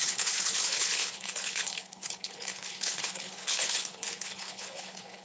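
Crinkling and rustling of the wrapper around a rolled pie crust as it is handled and unrolled, dense in the first two seconds and then fading to a few soft ticks. A steady low hum runs underneath.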